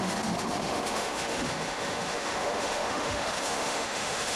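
Passenger-carrying miniature railway train running on its small-gauge ground-level track, its wheels clattering steadily on the rails.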